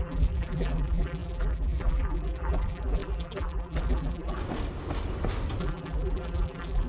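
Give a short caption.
Amtrak Auto Train autorack cars rolling past close by: a steady rumble with a continuous run of wheel clicks as the wheels cross the rail joints.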